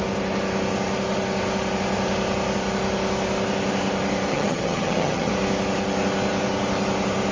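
New Holland T7060's 6.7-litre FPT six-cylinder diesel running at a steady pitch under heavy PTO dynamometer load, the power take-off pulled down to about 890 rpm while making around 273 hp.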